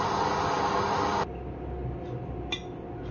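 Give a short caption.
A few soft pops from a pan of curry simmering.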